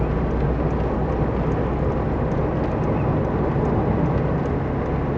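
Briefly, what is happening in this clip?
A car driving on a road, heard from inside the cabin: a steady mix of engine hum and road noise.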